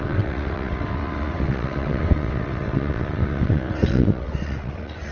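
A steady engine drone with a low rumble and a set of steady tones, fading about four seconds in. A few short crow caws follow near the end.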